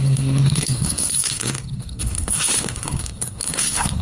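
Foil wrapper of a 2017 Select Footy Stars trading card pack being torn open and crinkled by hand, in irregular crackles.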